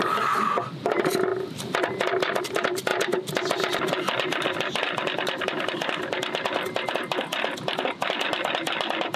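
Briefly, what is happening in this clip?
Two cleavers chopping rapidly on a wooden cutting board, mincing food by hand.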